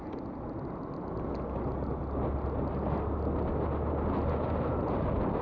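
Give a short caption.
Wind rushing over the microphone of a scooter-mounted action camera, with the small scooter engine running underneath as it rides along.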